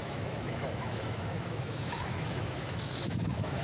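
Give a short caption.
Macaques splashing and playing in pond water.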